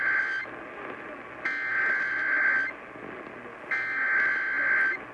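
Emergency Alert System SAME header: three harsh, warbling data bursts of about a second each, a second apart, heard through an AM radio's speaker. They open an EAS relay of a severe thunderstorm warning.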